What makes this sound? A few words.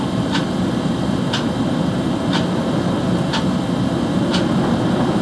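car indicator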